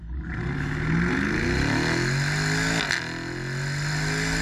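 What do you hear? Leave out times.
BMW F10 550i xDrive's twin-turbo V8 through a catless Hamann/Supersprint exhaust, revved repeatedly in about ten blips, with sharp cracks and pops between them. Later, another BMW 550i V8 through a Meisterschaft exhaust revs up with a rising note.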